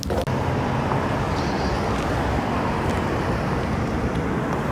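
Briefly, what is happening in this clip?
Steady outdoor city background noise, a constant hum of distant traffic.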